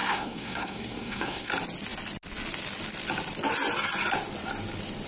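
Poha sizzling in a frying pan on low flame while a spatula stirs it, with irregular scraping strokes against the pan over a steady high hiss. The sound cuts out for an instant about halfway through.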